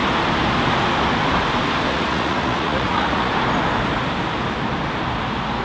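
Steady hum of city street traffic.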